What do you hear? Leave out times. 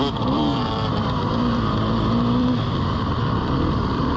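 Dirt bike engine revving up and down as it is ridden, its pitch rising and falling with the throttle.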